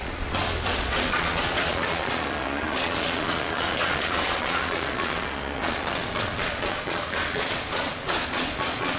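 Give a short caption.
Machinery running in a plant room of ABSOGER PSA nitrogen generators with 55 kW Kaeser compressors.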